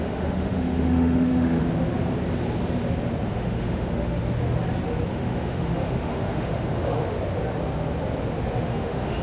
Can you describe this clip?
Medellin Metro Outside Walla FormatA
Walla from outside of a Medellin's metro station Ambisonics Format A. Recorded with Zoom H3-VR.